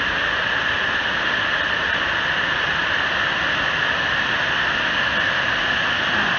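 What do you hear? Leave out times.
Tinton Falls, a small waterfall spilling over a low, wide rock ledge into a pool: a steady rush of falling water.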